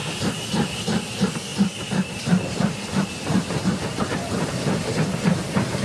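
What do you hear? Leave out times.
Steam locomotive working hard as it approaches and passes: a steady rhythm of exhaust beats over a hiss of steam, growing louder as it nears.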